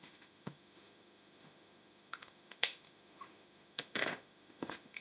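Scattered sharp clicks and taps of coloured marker pens being capped and handled after writing, the loudest a sharp click about two and a half seconds in and a short clattering cluster about three and a half seconds in.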